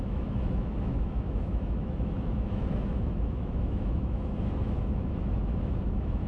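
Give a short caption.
Steady road and engine noise from inside a vehicle cab at highway speed: a low rumble with a faint steady hum over it.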